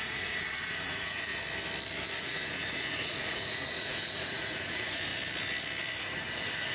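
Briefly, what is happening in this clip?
Table saw's circular blade cutting through a white laminated particle-board panel.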